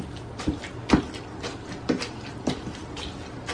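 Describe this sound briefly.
Black plastic potato masher pressing boiled carrots and parsnips in a nonstick frying pan.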